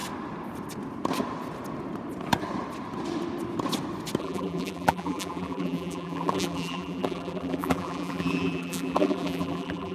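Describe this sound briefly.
Tennis rally on an indoor hard court.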